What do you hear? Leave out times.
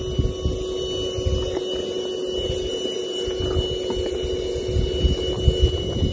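Electric air pump running with a steady hum as it inflates an inflatable kayak, with wind gusting on the microphone.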